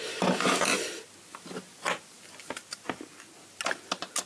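White plastic bayonet lampholder, screw adaptor and LED lamp base being handled on a tabletop: a rustling, sliding noise for about the first second, one sharp click about two seconds in, then several light clicks and taps of plastic parts being fitted together near the end.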